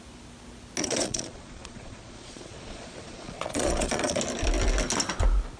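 A plastic ball rolling and clattering over a K'nex ball machine's plastic track and grid panels: a short rattle of clicks about a second in, then a longer run of rapid clicks from about four seconds, with a few dull low thumps.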